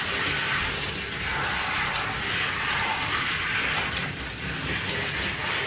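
Steady hiss of running water from a handheld shower head spraying onto a small dog's wet coat in a bathtub.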